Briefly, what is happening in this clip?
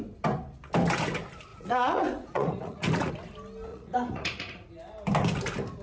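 Blocks of ice being broken up on a concrete floor and the chunks dropped into a plastic drum of water.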